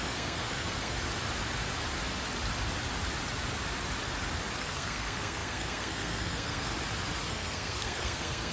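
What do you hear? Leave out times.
Steady rain falling on lawns, pavement and shrubs: an even hiss that holds without a break, with a low rumble underneath.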